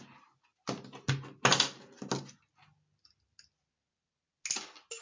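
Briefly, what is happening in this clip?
Hands handling craft materials on a wooden table: clicks, knocks and rustling as artificial berry sprigs on wire stems are sorted and small metal nippers are picked up and set down. The sounds come in several short bunches.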